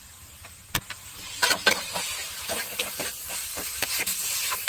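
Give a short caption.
Bone-in chunks of meat sizzling in hot oil in a metal pot, with the clinks and scrapes of a metal ladle stirring them.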